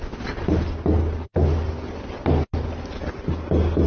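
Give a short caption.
About eight light, irregular knocks and taps of a pen or marker against a board as a diagram is written, over a low steady hum.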